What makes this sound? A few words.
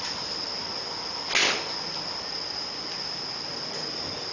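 golf club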